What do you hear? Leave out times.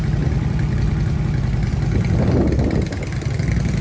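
Harley-Davidson Street Glide V-twin through Python True Dual exhaust pipes, idling steadily.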